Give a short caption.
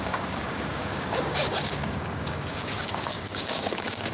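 Rustling and zipping of a handbag as someone rummages in it for money.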